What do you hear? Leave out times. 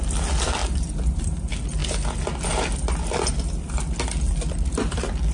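Metal jewelry pieces clinking and jangling as they are handled and sorted by hand.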